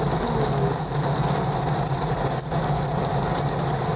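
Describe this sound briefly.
Blended dried-chili paste sizzling steadily in hot oil in a wok while a spatula stirs it, fried until the oil separates from the paste.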